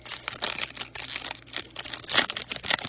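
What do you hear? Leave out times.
Foil wrapper of a Panini Donruss basketball card pack crinkling and crackling as it is torn open and peeled apart by hand, in an irregular run of sharp crackles.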